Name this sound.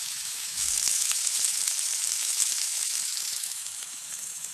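frying food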